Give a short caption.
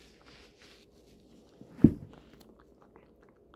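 Cat chewing dry Temptations cat treats: many small, irregular crunches. A single sharp thump.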